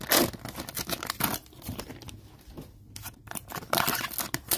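Foil wrapper of a trading-card pack torn open and crinkled in the hands, in short rustling bursts, loudest about half a second in and again near the end.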